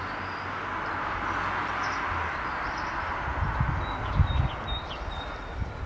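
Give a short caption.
Steady outdoor background hiss and low rumble.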